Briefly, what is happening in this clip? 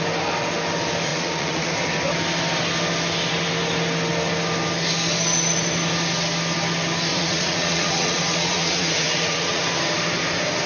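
Haas SL-30M CNC turning center running.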